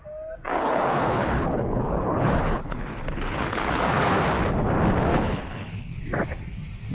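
Wind rushing and buffeting over the camera microphone during a tandem paraglider flight. It surges loud in gusts from about half a second in and eases about five and a half seconds in. Two short faint beeps come just before the wind rises.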